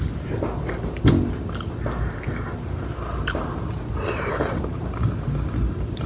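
A person chewing and biting into a forkful of barbecue food close to the microphone, with a few short sharp clicks scattered through the chewing.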